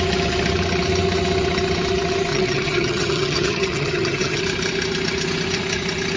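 Yamaha 15 hp two-stroke outboard motor idling steadily at its lowest throttle setting, holding the idle without stalling.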